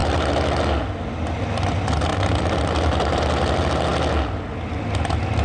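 Modified 4x4 pulling truck's engine idling loudly and unevenly, waiting at the line hooked to the sled. Its sound sags twice, about half a second in and again near the end.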